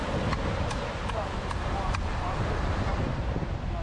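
Wind buffeting the microphone as a steady low rumble, with faint voices in the background and a few light clicks.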